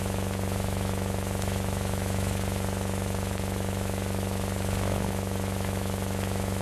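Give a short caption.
Steady drone of a stunting biplane's engine overhead, heard on an old, hum-laden film soundtrack.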